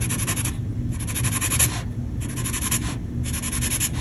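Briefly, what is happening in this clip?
Sharpie fine-point felt-tip marker rubbing across paper in many short coloring strokes with brief pauses between them.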